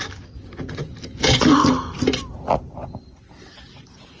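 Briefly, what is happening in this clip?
Dry grass rustling and crunching in a few short bursts as small plastic figures are moved through it by hand.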